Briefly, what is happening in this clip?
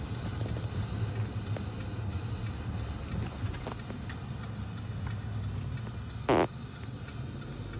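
Steady low rumble of tyre and engine noise inside a moving car's cabin.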